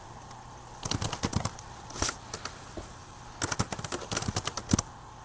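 Quick runs of clicks from a computer keyboard and mouse: one short run about a second in, and a longer one between about three and a half and four and a half seconds in.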